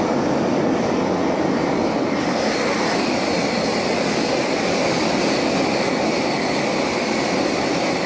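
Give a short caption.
Propane torch with a bell-shaped burner head running at full flame: a loud, steady rush of burning gas with a faint high whine over it.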